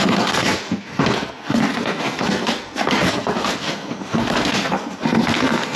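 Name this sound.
dog scratching cardboard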